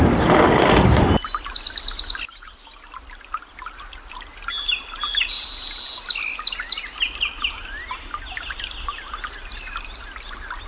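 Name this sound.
birdsong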